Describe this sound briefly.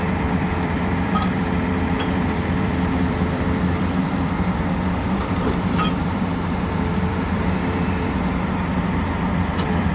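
Volvo EC380DL hydraulic excavator's diesel engine running steadily under hydraulic load while the boom, stick and bucket are worked, with a few light knocks along the way.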